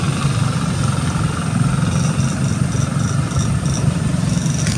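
Battery-powered electrofishing shocker humming steadily while its probes are in use in the water.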